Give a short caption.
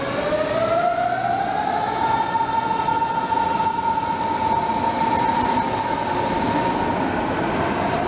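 Electric double-deck regional train pulling away.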